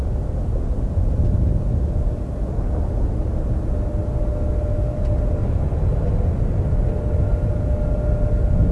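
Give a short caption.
A fighter jet's engine running on the runway.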